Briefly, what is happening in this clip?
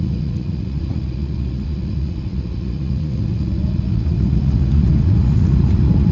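Airbus A380 on its takeoff roll, heard from inside the cabin: a loud, steady low rumble of the engines at takeoff power and the runway.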